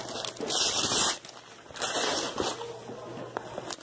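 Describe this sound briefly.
Wrapping paper crinkling and tearing in several short bursts as presents are unwrapped.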